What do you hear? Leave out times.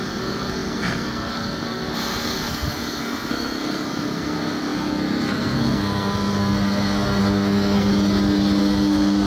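Czech Railways class 362 electric locomotive starting off with a passenger train: a steady hum of its traction equipment and cooling fans.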